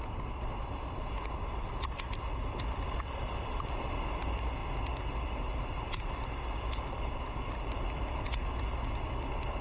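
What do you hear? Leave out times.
Motorcycle on the move at a steady pace: engine and wind noise on the microphone hold at an even level throughout.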